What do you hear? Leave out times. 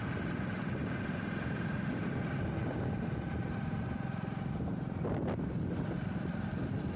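Motorcycle engine running steadily while riding along, heard from on the bike.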